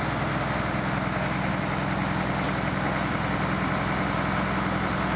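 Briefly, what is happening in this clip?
Fire engine's engine running steadily at idle, a low steady hum under a broad hiss.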